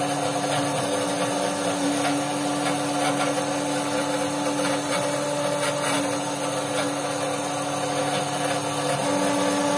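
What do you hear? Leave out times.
Roland monoFab SRM-20 desktop CNC mill cutting copper-clad PCB stock with a 90° V-bit, its spindle running steadily at 9,000 RPM with a constant hum and the hiss of cutting.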